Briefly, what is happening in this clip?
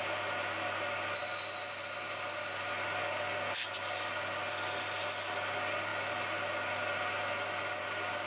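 Bridgeport milling machine running, its 3/8-inch end mill cutting a slot into a cast iron piston with the cutter plunged down at intervals.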